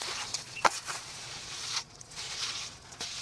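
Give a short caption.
Wet cement mortar being slapped and smeared by bare hand onto a brick wall: irregular wet scraping and squishing strokes, with a few sharp clicks among them.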